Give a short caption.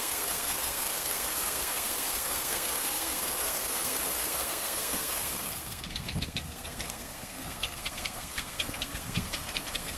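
Steady rushing of water into a canal lock as it fills.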